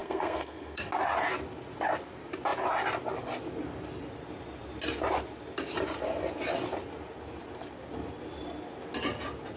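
A spoon stirring a thick, watery masala gravy in a metal pressure cooker: irregular scrapes and clinks of metal against the pot. It is quieter over the last few seconds apart from one knock near the end.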